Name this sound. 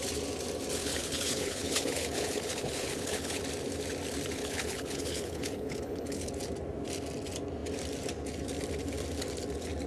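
aluminium foil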